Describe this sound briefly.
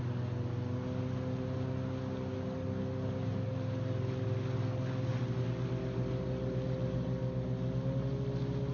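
Outboard motor running steadily at a constant speed, with floodwater splashing against the boat.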